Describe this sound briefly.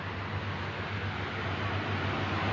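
Toll-road traffic noise with an intercity coach bus approaching and passing close by.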